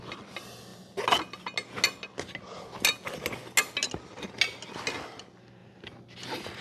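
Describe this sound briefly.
Stainless steel garden hand tools clinking and knocking against one another as they are slid into a fabric tool bag, with fabric rustling, in irregular short clicks.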